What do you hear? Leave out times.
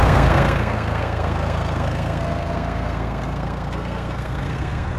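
A motor running steadily with a low, engine-like rumble and some rising and falling whine as it works.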